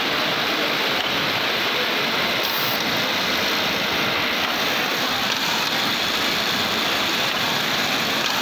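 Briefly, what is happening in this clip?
Steady din of garment-factory sewing machinery: an even, unbroken hiss with no distinct strokes or rhythm.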